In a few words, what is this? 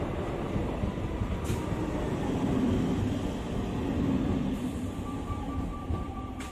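train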